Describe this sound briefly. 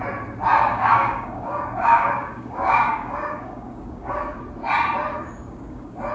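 A dog barking repeatedly.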